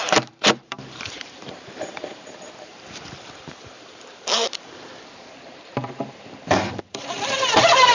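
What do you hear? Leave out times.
Cordless drill driving screws into a metal joist hanger on a wooden beam: a short burst.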